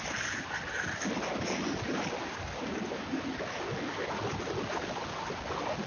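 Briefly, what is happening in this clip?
Wind rushing and buffeting over the microphone of a moving vehicle, with a low road rumble underneath.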